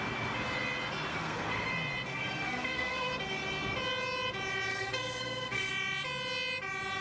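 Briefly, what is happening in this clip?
Road traffic with a heavy truck engine passing.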